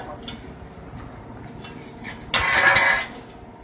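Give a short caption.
Steel shovels scraping and clanking on the paved ground.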